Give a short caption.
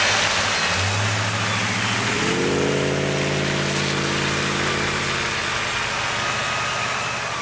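Orion VII hybrid-electric city bus climbing a snowy hill. Its electric drive whine rises and falls over and over, as the drive wheels slip and catch on the snow, over a steady engine drone.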